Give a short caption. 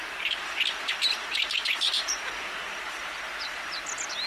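Oriental reed warbler singing.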